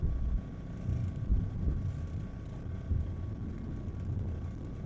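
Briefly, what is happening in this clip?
Outboard motor idling steadily.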